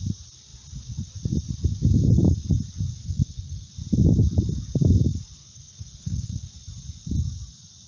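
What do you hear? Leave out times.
Steady, high-pitched drone of insects in a summer field.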